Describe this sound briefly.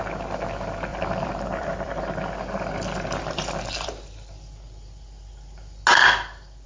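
Cow-skin gravy simmering and bubbling in an aluminium pot, stirred with a wooden spatula that knocks against the pot a few times.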